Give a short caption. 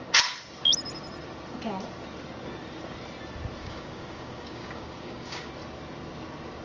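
AK-pattern rifle fired in single shots.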